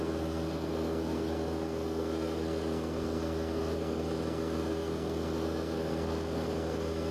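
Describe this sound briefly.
Cessna 172's piston engine and propeller droning steadily in cruise, heard inside the cabin: a loud, unchanging hum with several steady tones.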